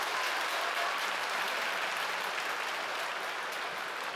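Arena crowd applauding at the end of a sumo bout, the clapping slowly dying down.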